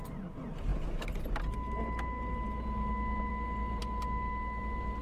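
1996 Jeep Grand Cherokee ZJ engine running just after a cold start in freezing weather, with a few sharp clicks in the first two seconds before it settles into a steady idle.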